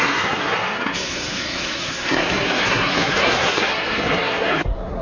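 Close lightning strike: a sudden loud thunderclap right at the start, then a dense rush of heavy rain and rumbling thunder. A second deep boom of thunder begins about four and a half seconds in.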